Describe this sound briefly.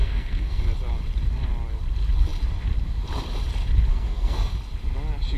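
Wind buffeting the microphone of a camera aboard a small sailing yacht under sail, with the wash of water along the hull.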